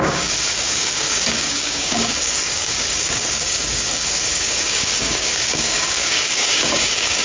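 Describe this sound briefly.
Beef cubes and onions sizzling in a hot frying pan while being stirred with a spatula.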